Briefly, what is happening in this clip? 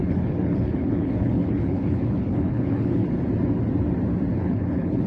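Steady engine and road noise from a vehicle cruising along a highway, heard from inside the vehicle as an even low rumble.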